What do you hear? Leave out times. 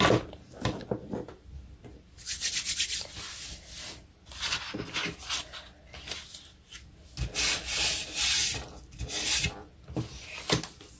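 Paper being rubbed and handled on a craft table: irregular rustling and scraping strokes.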